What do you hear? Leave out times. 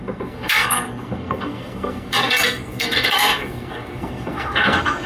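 Metal clinks and clanks from a stainless-steel pressure sterilizer as its lid clamps are loosened and the lid is handled.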